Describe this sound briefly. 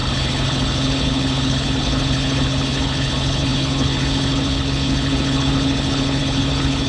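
Helicopter engine and main rotor running on the ground, heard close up from a mount on the outside of the aircraft.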